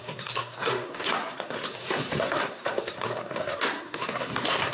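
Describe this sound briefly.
Cardboard box being opened by hand: flaps and tucked tabs scraping, crackling and popping free in many quick irregular clicks.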